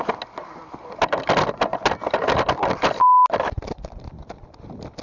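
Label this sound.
footsteps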